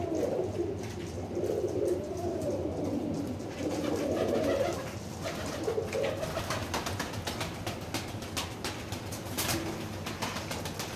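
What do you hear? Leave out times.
Cuban pouter pigeons cooing, one rolling coo after another and often overlapping.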